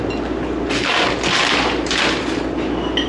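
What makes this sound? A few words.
food handling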